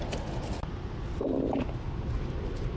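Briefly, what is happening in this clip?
Steady low rumble of wind on a body-worn camera's microphone.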